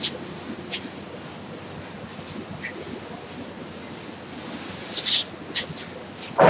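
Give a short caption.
A faint steady high-pitched whine runs throughout.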